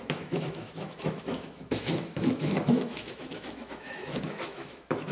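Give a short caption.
Packing tape being pulled off a handheld tape gun and pressed onto a cardboard box, in several long rasping, crackling strokes.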